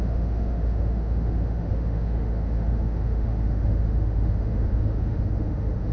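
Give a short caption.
2013 Scania R440 truck's straight-six diesel engine running under load while hauling a loaded trailer, heard from inside the cab together with road and tyre noise.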